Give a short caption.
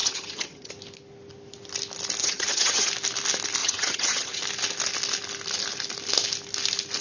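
Small plastic bags of craft beads crinkling as they are squeezed and opened, with beads clicking as they are shaken out onto slime.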